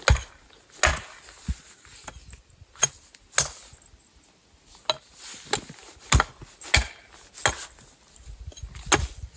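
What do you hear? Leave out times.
Wood being chopped with a bladed tool.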